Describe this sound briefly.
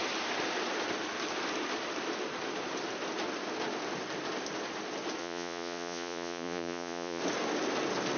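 Torrential rain in a thunderstorm downpour, heard from under a bus shelter: a dense, steady hiss of heavy rainfall full of small drop taps.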